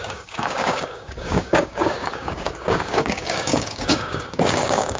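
Loose rock and dirt crunching and scraping as someone clambers over rubble, with irregular scuffs and knocks. The loudest burst comes near the end.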